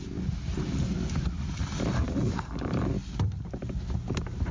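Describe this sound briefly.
Deep, loud bass playing through a 2004 Lincoln LS THX sound system's newly installed rear-deck speakers and subwoofer.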